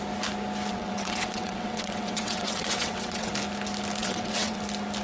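Plastic zipper freezer bags of ground beef rustling and crinkling as they are handled, with scattered small clicks, over a steady low hum.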